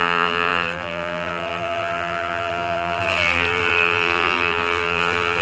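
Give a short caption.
Electric angle grinder cutting steel rebar stubs projecting from a concrete slab. The motor whine drops in pitch each time the disc bites into the rod and rises again as it eases off, over a harsh grinding hiss.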